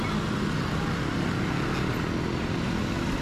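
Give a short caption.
Many small motorcycles and scooters running at low speed close around the rider's own motorcycle, a steady, dense mix of engines.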